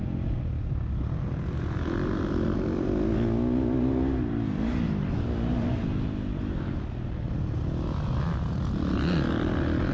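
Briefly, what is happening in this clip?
Motocross bike engine under hard riding.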